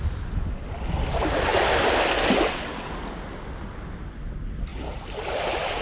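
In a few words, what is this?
waves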